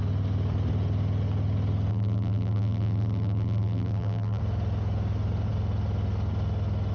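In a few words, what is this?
motorcycle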